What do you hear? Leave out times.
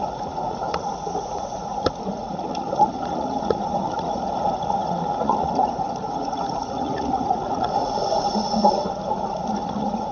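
Underwater recording from a diver in a strong current: a steady rush of water flowing past.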